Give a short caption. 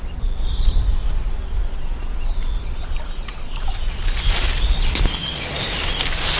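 Ducks splashing and paddling as they bathe in canal water, over a steady low rumble.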